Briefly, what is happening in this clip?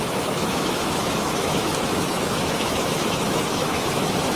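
Steady rain falling on tree leaves: an even hiss of many drops that neither builds nor eases.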